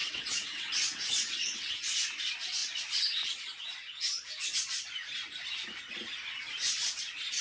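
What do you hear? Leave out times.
Budgerigar chicks in a nest box chirping in rapid, high-pitched calls: the begging calls of young chicks being fed by a parent. The calling is near-continuous.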